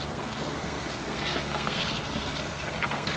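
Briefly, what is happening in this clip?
Steady hiss and low hum of a 1940s archival courtroom recording, with scattered faint clicks and crackles.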